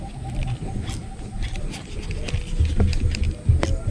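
Handling noise from a spinning rod and reel being worked by hand: scattered soft clicks and low bumps, with a couple of louder thumps about three and four seconds in.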